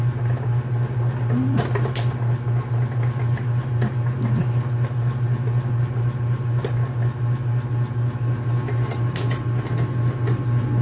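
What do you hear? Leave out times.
Light clicks and taps from the metal armrest stand and its wing-nut clamp being handled, over a steady low hum.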